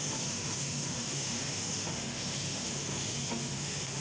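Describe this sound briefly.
Raw beef cubes sizzling in spiced onion-tomato masala in a frying pan as a wooden spatula stirs them, with a steady frying hiss and soft scrapes and taps of the spatula against the pan.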